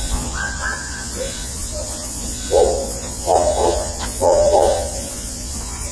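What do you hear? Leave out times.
Evening countryside chorus: a steady high insect trill, with three groups of short repeated animal calls breaking through over it.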